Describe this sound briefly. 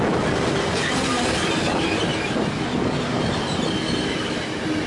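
InterCity train hauled by an Italian E.402 electric locomotive passing close at speed.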